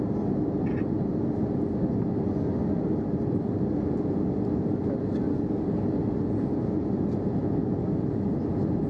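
Steady cabin noise of an Airbus A320-214 in flight on approach: its CFM56 turbofan engines and the rush of airflow, heard from a window seat beside the engine, an even low noise with a faint steady hum.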